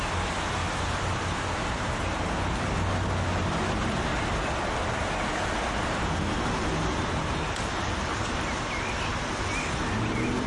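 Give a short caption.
Steady soft rain hiss over a low rumble.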